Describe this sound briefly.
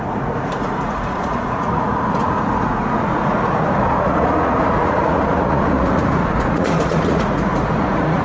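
Wood pigeon wings clapping.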